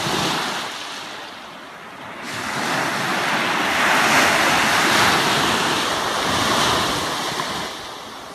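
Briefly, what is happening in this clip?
Small sea waves breaking and washing up a sandy beach.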